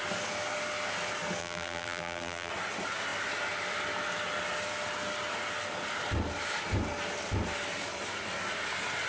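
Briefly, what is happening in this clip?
Bosch GAS 35 L AFC wet/dry dust extractor running steadily, a steady motor whine over the rush of suction as its floor tube picks up tile debris and dust from concrete.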